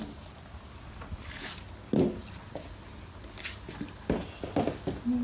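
A glass door or window being opened: one sharp clunk about one and a half seconds in, then a few lighter knocks.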